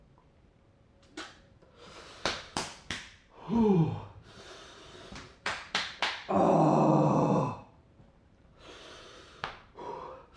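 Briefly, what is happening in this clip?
A man breathing hard and gasping against the burn of a superhot chilli.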